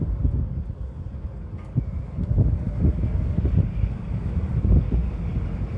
Soundscapes > Urban
Wind and Bells on a Greek Island
Greek Island Wind and Bells- Tinos